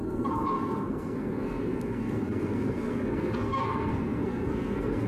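Subway train approaching through the tunnel, a steady low rumble with two brief squeals, about half a second in and about three and a half seconds in.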